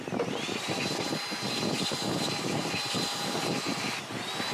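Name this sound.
electric motor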